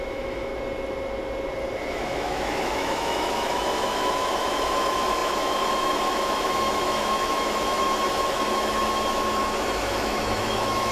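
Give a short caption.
Xserve G5 cluster node's cooling fans running with a steady whirring whine. The pitch drops and settles just as it starts.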